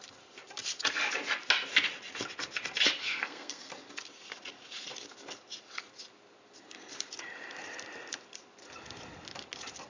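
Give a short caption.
Sheet of paper being folded and creased by hand: crinkling and rustling, with scraping as creases are pressed and run down by the fingers.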